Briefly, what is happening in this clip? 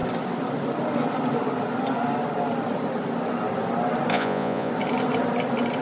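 Portable gas stove burner running steadily under a carbon steel pan, with hot oil crackling as a paper towel wipes it around the pan. The oil is at smoking heat for seasoning.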